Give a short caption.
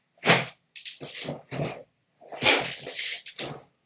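A karateka performing techniques of the Goju-ryu kata Seipai.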